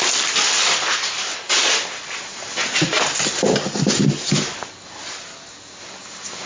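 A flat cardboard mailer being handled on a table: rubbing and scraping of cardboard with a few light knocks as it is turned, tilted and set down. It goes mostly quiet from about four and a half seconds in, with a couple of faint clicks near the end.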